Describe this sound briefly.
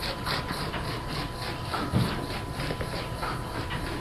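Rustling and brushing of a large sheet of pleated polyester fabric as hands slide over it and smooth it flat on a worktable, with scissors trimming its edges.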